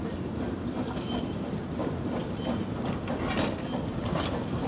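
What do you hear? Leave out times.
Narrow-gauge 0-4-2T steam locomotive No. 7 'Tom Rolt' hauling a rake of empty four-wheeled coaches at low speed. The wheels clatter and click over the rail joints and pointwork, growing louder as the train draws past.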